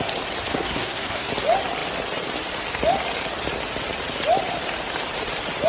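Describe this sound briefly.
Steady rain-like hiss of falling rain.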